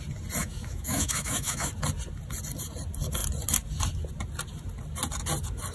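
Colored pencil scratching on paper in short, irregular strokes as it traces around the edge of a paper letter stencil; faint.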